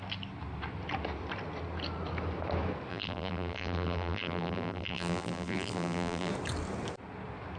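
Close-miked eating sounds: a person chewing a mouthful of nasi lemak with rice, peanuts and fried anchovies, with many small wet mouth clicks and crunches. A steady low electrical hum runs underneath.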